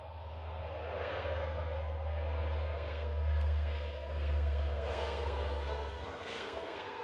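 Civilian C-130 Hercules with four turboprop engines, rolling along the runway under power: a deep, steady engine hum with rushing propeller noise that grows louder to a peak about halfway through, then eases a little.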